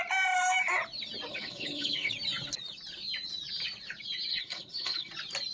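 A flock of local chickens in a coop: one loud pitched call about a second long just after the start, then many short high peeping and clucking calls from the birds. A few sharp clicks come near the end.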